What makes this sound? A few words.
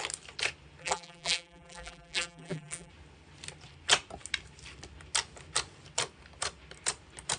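slime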